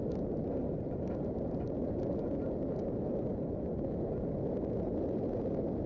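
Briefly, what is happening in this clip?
Steady rumble of wind buffeting and road noise on the microphone of a camera mounted on a moving vehicle, at a constant level.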